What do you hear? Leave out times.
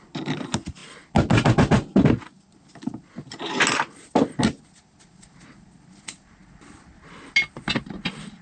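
Steel drill press spindle and quill parts being handled and fitted by hand: scattered metal clicks and scrapes.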